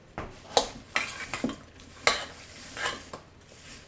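Metal fork clinking and scraping against a stainless steel mixing bowl while tossing oiled, seasoned Brussels sprouts, in irregular strokes starting about half a second in.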